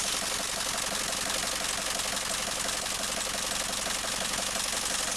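Diesel engine of a non-turbo Ford Transit van idling under the open bonnet with a steady, evenly pulsing diesel clatter.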